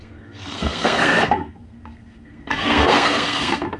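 Two swishing, rustling noises about a second long each, the second starting a little under three seconds in.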